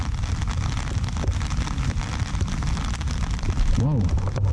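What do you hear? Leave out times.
Rain falling steadily on an umbrella held just above the microphone: a dense, even hiss of many small drop hits.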